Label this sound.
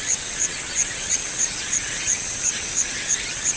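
insects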